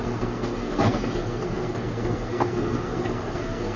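Steady mechanical hum in a small workroom, with two short rustles of cloth being handled, about half a second in and again later.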